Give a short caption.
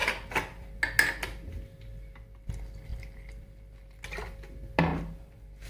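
A stainless steel mixing bowl knocking and clinking several times as it is handled, while water is poured from a plastic bottle onto flour in it.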